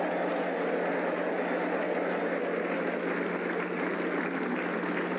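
Studio audience applauding a game-winning answer, steady throughout, over a constant low hum in the old recording.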